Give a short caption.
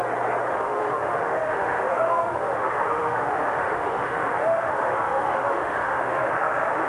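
Steady murmur of a large ballpark crowd between pitches, heard through an old narrow-band radio broadcast, with a constant low hum underneath.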